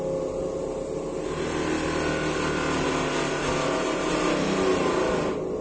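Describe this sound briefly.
A 700 W bench polishing machine running steadily with a shell casing pressed against its spinning wheel, a rubbing hiss over the motor's hum.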